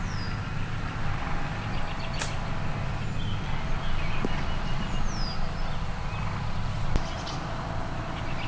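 Wind rumbling on the microphone with birds chirping, and two sharp clicks, about two seconds in and again about six and a half seconds in, from golf clubs striking balls on short chip shots.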